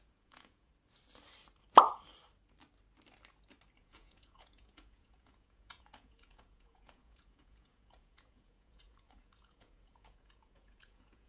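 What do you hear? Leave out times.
Eating a Magnum chocolate-coated ice cream bar.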